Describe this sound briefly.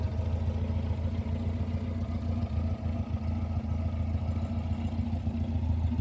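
1966 Alfa Romeo Duetto 1600 Spider's twin-cam four-cylinder engine idling steadily.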